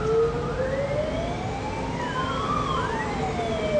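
Fire engine siren wailing in slow rising and falling sweeps, two tones gliding in opposite directions and crossing about three seconds in, over the low rumble of the truck.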